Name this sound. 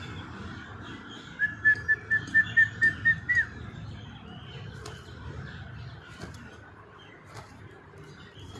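parrot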